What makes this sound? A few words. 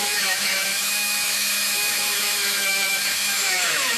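die grinder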